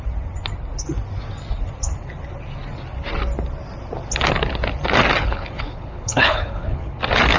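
Granular 10-10-10 fertilizer being scooped from its plastic bag and scattered among watermelon vines: a few faint ticks of pellets landing, then louder rustles and crinkles from about halfway, over a low steady rumble.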